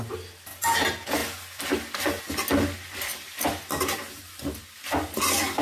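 Perforated steel ladle scraping and knocking against an aluminium kadai as chicken pieces are stirred and tossed, in quick irregular strokes starting about half a second in.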